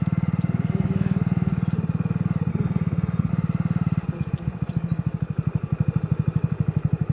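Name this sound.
motorcycle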